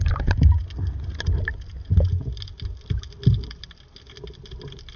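Water gurgling and sloshing heard from just under the surface, with a low rumble and scattered clicks and knocks, quieter toward the end.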